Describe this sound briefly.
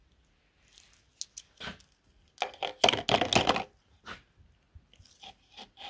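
Handling noise from hands at a workbench: rustling and crinkling in several short bursts, with a few sharp clicks.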